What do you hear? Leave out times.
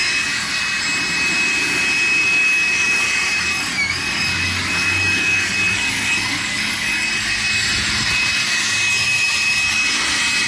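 Cordless Ryobi leaf blower running with a steady high whine and rush of air, blowing rinse water off a car's paint.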